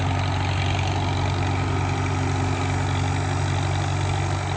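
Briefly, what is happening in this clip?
1941 Farmall H tractor's four-cylinder engine running steadily while the tractor is driven slowly across the grass.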